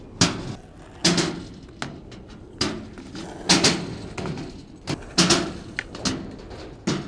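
Skateboard rolling on rough asphalt, a steady wheel rumble broken by sharp clacks and knocks about once a second.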